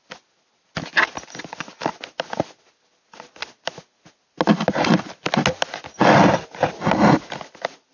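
A run of close taps, knocks and rustles: a few scattered ones in the first half, then a denser, louder cluster in the second half that stops shortly before the end.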